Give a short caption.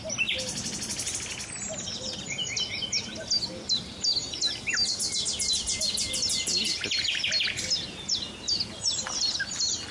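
Songbirds singing, a continual run of rapid high chirps and trills.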